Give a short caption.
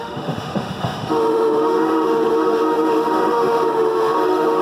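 A steam locomotive's whistle sounds several notes at once in four blasts, long, long, short, long: the grade-crossing signal, with a road crossing just ahead. The train runs underneath.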